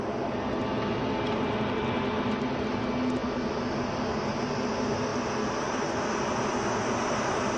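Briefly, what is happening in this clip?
F-16 fighter in aerobatic flight, heard inside the cockpit: a steady, loud rush of jet engine and airflow noise.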